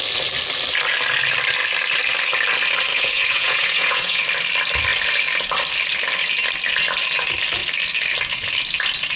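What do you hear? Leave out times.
Breaded chicken schnitzel deep-frying in hot oil in a stainless steel pot, a steady loud sizzle.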